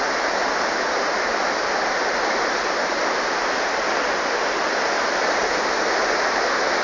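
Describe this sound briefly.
Steady rushing of a muddy flash flood, fast-flowing floodwater running across a wide river bed.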